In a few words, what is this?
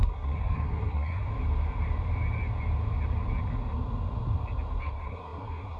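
jet airliner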